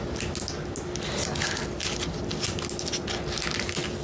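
Small red-and-silver KitKat wrapper being torn open and crinkled by hand, with faint, irregular crackles throughout.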